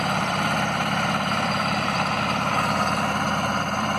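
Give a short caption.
Reform Metrac 2002 tractor's engine running steadily as it mows hay with its front-mounted mower.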